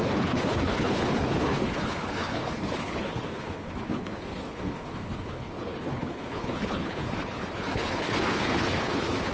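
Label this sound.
ocean waves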